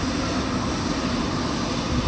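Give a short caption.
Sydney Trains Waratah double-deck electric train running past close by as it arrives at the station: a steady rumble of wheels on rail.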